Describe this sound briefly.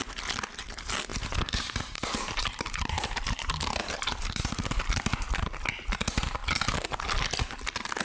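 Border collie chewing and crunching raw food, a dense, unbroken run of crackling bites and chomps.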